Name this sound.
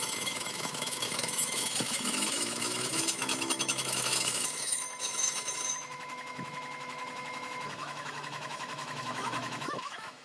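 power tool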